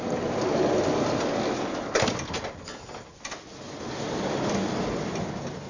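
Sliding chalkboard panels being moved in their frame: two long rumbling slides with a sharp knock between them, about two seconds in.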